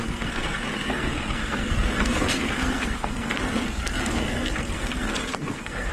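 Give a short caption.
Electric mountain bike riding fast down a dry dirt trail: tyres rolling and crunching over dirt and loose stones, with the bike rattling over bumps. Steady throughout.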